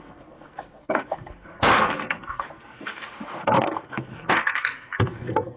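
About five pistol shots at uneven intervals, each a sharp bang with a short echo off the range's roof.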